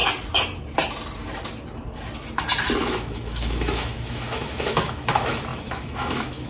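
Several people eating: chewing and mouth sounds mixed with light clicks and scrapes of forks against bowls and plates.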